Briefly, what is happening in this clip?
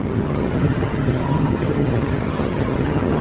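Steady background noise.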